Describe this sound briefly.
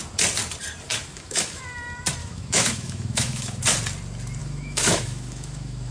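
Machetes chopping into bamboo culms.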